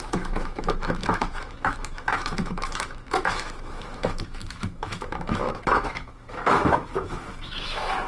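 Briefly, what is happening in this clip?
Foil trading-card pack wrappers from a Panini Prizm Collegiate basketball box crinkling and being torn open by hand, with scattered sharp crackles.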